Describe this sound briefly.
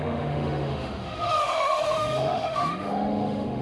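A car spinning donuts in a burnout: its engine revs up and down over and over while the rear tires spin and skid on the pavement.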